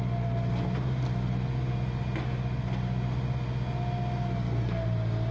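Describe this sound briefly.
Liebherr 934 long-reach excavator's diesel engine running steadily under working load, with a hydraulic pump whine that wavers up and down in pitch as the boom and bucket move.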